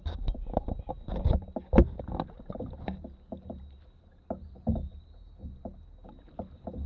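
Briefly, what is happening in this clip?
Canoe being paddled.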